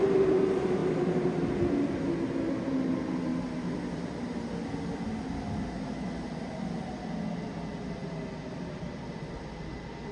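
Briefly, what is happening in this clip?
Tokyo Metro Namboku Line subway train running along the platform behind full-height screen doors, with a rumble and a motor whine that slowly falls in pitch and fades away.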